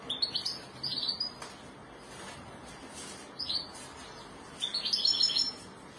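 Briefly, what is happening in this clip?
Caged European goldfinches and canaries chirping.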